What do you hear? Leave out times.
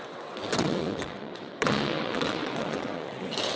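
Skateboard rolling, its wheels giving a continuous rough rumble.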